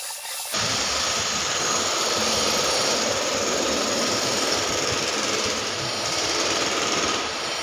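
A power tool running steadily. It starts abruptly about half a second in and gives a dense, even noise.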